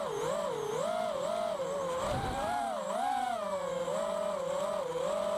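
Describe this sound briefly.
THuG 220 v5 FPV racing quadcopter's brushless motors whining, the pitch rising and falling constantly with the throttle, heard close up from the onboard camera.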